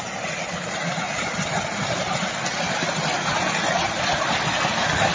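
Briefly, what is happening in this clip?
Water gushing steadily from a tubewell outlet into its concrete tank and spilling into an irrigation channel.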